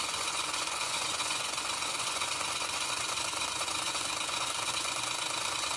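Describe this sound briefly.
Wilesco D6 model steam engine's boiler whistle blowing steadily.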